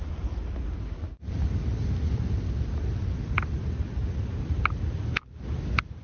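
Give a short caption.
A hammer striking a stone nodule on a rock to split it open for a fossil.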